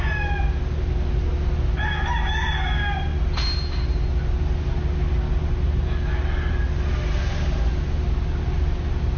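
Gamecocks crowing, one clear crow about two seconds in and a fainter one near seven seconds, over a steady low rumble of the ferry's engines. A sharp click sounds about three and a half seconds in.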